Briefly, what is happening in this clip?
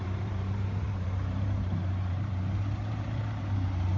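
Western Star truck's diesel engine running steadily at low revs.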